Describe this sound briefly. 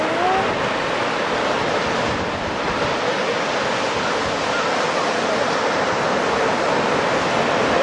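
Sea waves breaking and washing on the shore, with wind on the microphone making a steady loud rushing noise.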